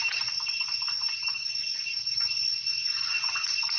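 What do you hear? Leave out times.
Young long-tailed macaques splashing and paddling in a pool: irregular small splashes and drips.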